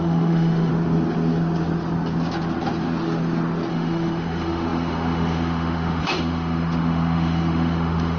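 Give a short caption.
Makita DLM460 twin-battery cordless lawn mower running while cutting grass.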